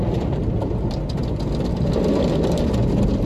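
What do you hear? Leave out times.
Automatic car wash's rotating brushes and water spray working over the car, heard from inside the cabin.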